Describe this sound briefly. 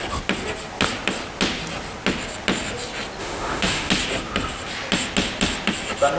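Chalk writing on a blackboard: a string of sharp, irregularly spaced taps as the chalk strikes the board, fairly faint.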